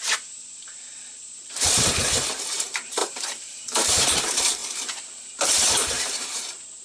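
Single-cylinder four-stroke engine of a 1985 Honda ATC200S being kick-started cold on choke: three attempts, each a second-long burst of the engine turning over and sputtering that dies away without catching.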